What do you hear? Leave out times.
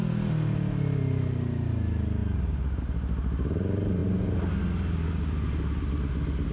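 Sport motorcycle engine, heard from the rider's seat, pulling away and riding through traffic: its pitch rises, falls off and climbs again as the bike speeds up and slows down.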